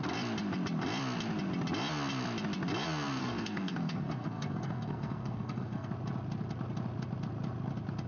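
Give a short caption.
1974 Suzuki GT250's two-stroke parallel-twin engine being blipped.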